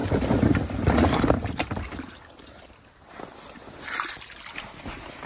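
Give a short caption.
Marsh water sloshing and splashing as hunters wade while setting out duck decoys.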